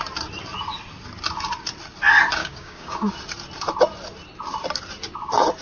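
A metal spoon scraping and clinking against a steel bowl as a thick, spicy raw-mango mash is stirred, with one sharp clink near the end. A hen clucks repeatedly in the background.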